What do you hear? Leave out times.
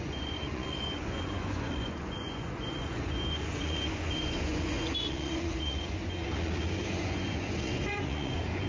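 Pedestrian crossing signal beeping.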